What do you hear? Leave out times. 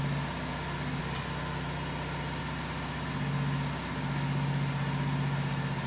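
Wood-Mizer LX55 sawmill engine running steadily without cutting.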